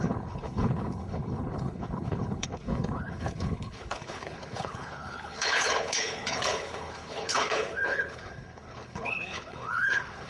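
A fence rattling, with several sharp clanks, as someone climbs onto it, and faint voices in the background.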